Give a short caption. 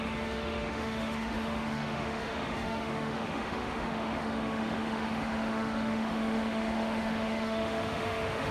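Freight train's boxcars rolling past close by.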